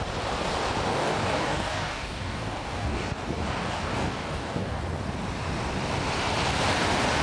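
Small Atlantic waves breaking and washing up a sandy beach, a steady surf hiss that swells about one and a half seconds in and again near the end. Wind buffets the microphone with a low rumble.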